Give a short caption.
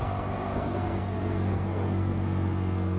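Boat's outboard motor running at a steady speed.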